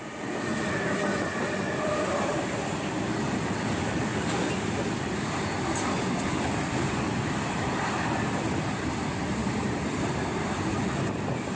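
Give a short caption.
A heavy freight train of BOXNHL open wagons, hauled by a WAG-12 electric locomotive, running past close by at speed.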